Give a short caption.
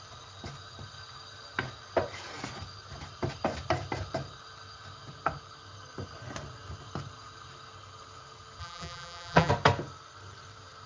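Spatula knocking and scraping against a non-stick frying pan while stirring pineapple pieces in butter and powdered sugar: irregular clusters of sharp taps.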